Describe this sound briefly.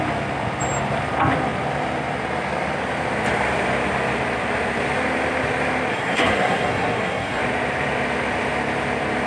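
Komatsu PC120-5 hydraulic excavator's diesel engine running steadily under work as it digs sand and loads a dump truck, with four sharp metal clanks spread across the stretch.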